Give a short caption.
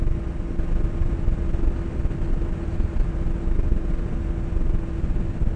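Honda CBR600 inline-four engine running at a steady cruising speed, heard from inside the rider's helmet under heavy wind rumble.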